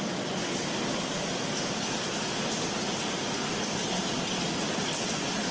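Steady hiss of rain falling, with a few faint light taps.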